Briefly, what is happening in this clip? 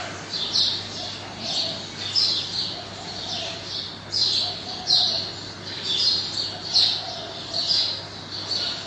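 Birds chirping over and over in short, quick high notes.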